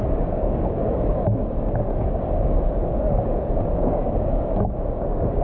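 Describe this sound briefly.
A waterfall and the river below it rushing steadily, picked up close to the water as a low, even rush.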